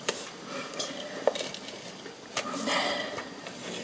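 Stampin' Up Seal adhesive tape runner being rolled across a small piece of patterned paper: faint clicks, then a short rasping run about three seconds in.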